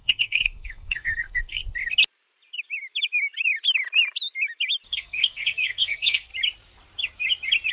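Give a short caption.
Recorded bird songs in sequence. First a veery sings descending, spiralling phrases.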